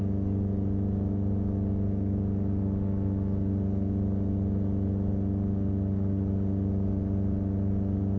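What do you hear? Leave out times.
Paramotor engine and propeller running at a steady pitch.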